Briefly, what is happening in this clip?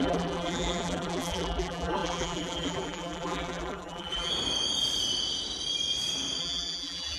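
R62A New York City subway train pulling into an underground station, its rumble slowly fading as it slows.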